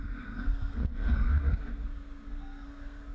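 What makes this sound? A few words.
conch shell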